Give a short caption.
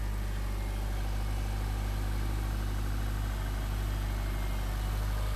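Heavily modified 2005 Subaru Baja Turbo's turbocharged 2.5-litre flat-four idling steadily, warming up after a cold start.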